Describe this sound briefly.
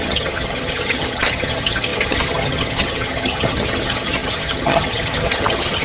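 Garden hoe chopping into loose soil.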